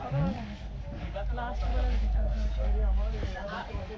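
People's voices talking, not clearly made out, with a low rumble for about two seconds in the middle.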